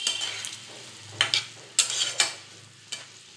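A metal spatula scraping and knocking against a non-stick frying pan, about five strokes, as fried eggs are stirred into a thick, creamy korma gravy. The gravy simmers faintly underneath.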